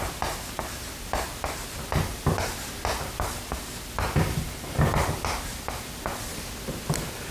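Chalk writing on a chalkboard: a string of short taps and scrapes, about two or three a second, as each character stroke is drawn.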